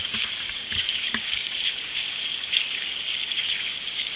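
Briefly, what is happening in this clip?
Paddles of a nine-seat canoe digging in and splashing at race pace, with water rushing along the hull as a steady hiss.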